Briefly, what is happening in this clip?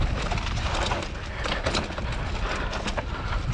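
Mountain bike rolling down a rough dirt single track: a low rumble of tyres over dirt and rocks.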